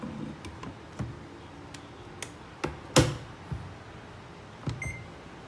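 Electric rice cooker being loaded and set: the inner pot knocks and clicks as it is seated, the lid shuts with a thump about two and a half seconds in, and a button press gives a short beep about four and a half seconds in.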